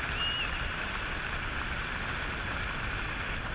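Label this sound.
applause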